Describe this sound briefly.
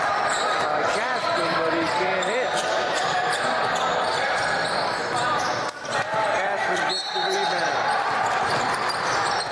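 Basketball game sound in a large gym: a basketball bounced on the hardwood court, with voices of players and onlookers echoing through the hall.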